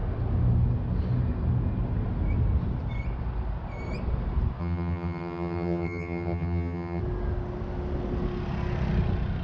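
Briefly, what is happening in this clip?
City street traffic at a busy crossing: a steady low rumble of vehicles and road noise.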